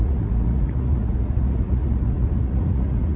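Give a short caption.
Steady road and engine rumble inside a moving car.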